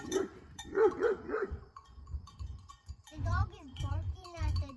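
A donkey braying: a run of short calls, then from about three seconds in the loud, alternating hee-haw, each deep exhaled note followed by a higher, gliding one. Small bells tinkle steadily throughout.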